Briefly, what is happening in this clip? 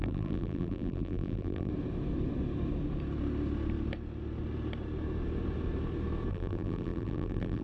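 Cafe-racer motorcycle engine running steadily under way.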